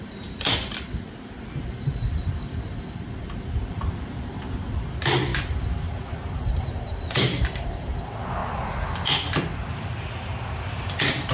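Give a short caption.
Staple gun firing staples through wire hardware cloth into wood.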